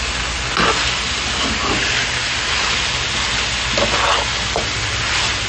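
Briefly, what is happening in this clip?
Chicken pieces and potatoes sizzling as they sauté in oil and tomato paste in a nonstick frying pan. A metal spoon stirring them clinks and scrapes against the pan now and then.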